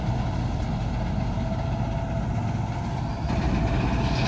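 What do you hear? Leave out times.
Combine harvester powered by a Mahindra Arjun Novo 655 DI four-cylinder diesel engine, running steadily under load while cutting and threshing paddy, with a steady whine over the engine.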